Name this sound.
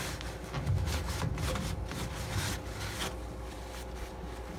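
towel wiping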